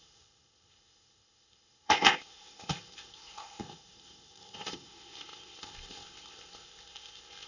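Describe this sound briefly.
Water boiling in a stainless steel steamer pot under a glass lid: a steady low hum with scattered small pops and ticks.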